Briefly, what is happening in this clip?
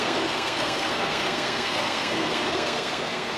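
Paper collating and wrapping line (Longford six-station collator feeding a Shanklin HS4 wrapper) running, with a loud, steady mechanical clatter.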